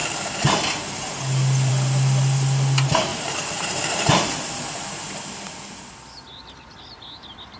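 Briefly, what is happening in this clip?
ČSD class 477.0 steam locomotive hissing loudly as steam vents from its cylinder drain cocks.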